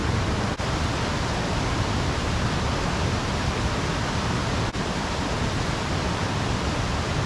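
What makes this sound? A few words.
stream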